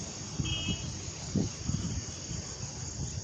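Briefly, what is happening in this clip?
Steady, high-pitched chorus of crickets, with a few short chirps from another animal and uneven low rumbling underneath.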